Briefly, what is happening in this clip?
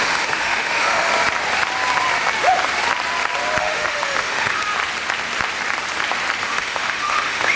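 A large indoor audience applauding steadily, with voices calling out and cheering over the clapping.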